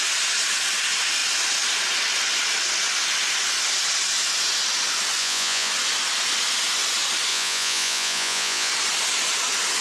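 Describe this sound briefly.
Loud, steady hiss of steam escaping from steam locomotive No. 45627, without a break.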